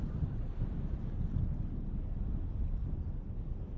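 Wind buffeting the microphone in a steady, uneven rumble over the low running drone of a boat under way.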